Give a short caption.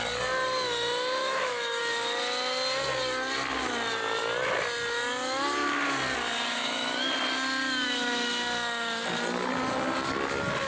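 Rave ENV 90 nitro RC helicopter's engine and rotor running hard through aerobatic flight. Its pitch rises and falls over and over as throttle and rotor load change.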